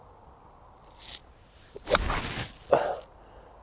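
An 8-iron shot played from the rough: the club swishes down through the grass and strikes the ball, a sudden noisy sound about two seconds in, with a second sharp sound just under a second later.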